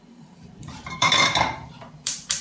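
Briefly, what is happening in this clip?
A metal wok clanks down onto a gas hob's pan support.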